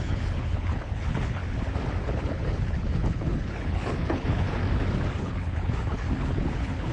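Wind buffeting the microphone of a GoPro mounted on a Musto Skiff sailing dinghy, with water rushing along the hull as the boat sails in a fresh breeze. It is a steady, dense rumble with no breaks.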